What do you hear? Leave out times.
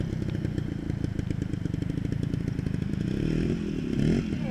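A trials motorcycle engine revving up and down in short blips as the bike is picked through rocks.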